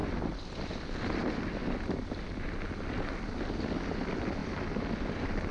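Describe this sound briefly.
Wind buffeting the microphone in gusts, over the wash of water along the hull of a sailing yacht under way.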